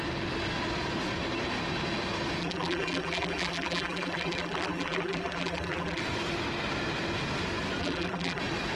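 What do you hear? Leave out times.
Freight cars of CSX train M693 rolling steadily past at speed, steel wheels running on the rails with a continuous loud rumble. A few faint steady high tones sit above the noise.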